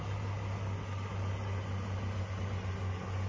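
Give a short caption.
Heavy diesel engine of an earthmoving machine running steadily at a low, even pitch.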